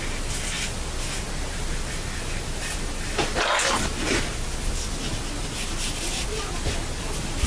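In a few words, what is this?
safety razor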